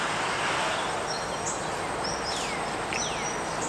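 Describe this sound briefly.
Birds chirping and calling.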